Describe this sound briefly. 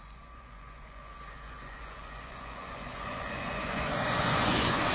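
Train noise from high-speed trains on the line.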